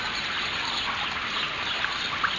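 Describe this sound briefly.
Steady trickling of water, with short bird chirps and calls scattered irregularly over it.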